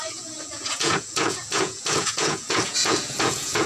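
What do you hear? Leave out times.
A knife chopping on a cutting board.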